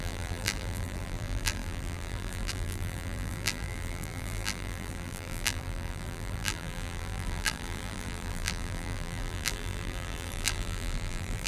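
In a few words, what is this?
clock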